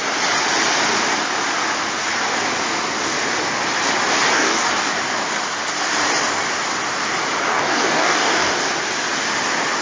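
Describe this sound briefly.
Sea waves washing, mixed with wind buffeting the microphone.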